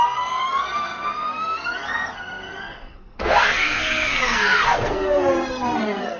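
Envision Racing Gen3 Formula E car's electric motor whining under acceleration: a rising whine that cuts off abruptly near three seconds in, then a louder whine that climbs sharply, peaks and falls away.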